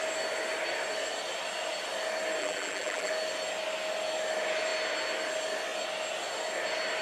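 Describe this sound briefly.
Red upright stick vacuum cleaner running on a rug: a steady motor whine over airflow hiss.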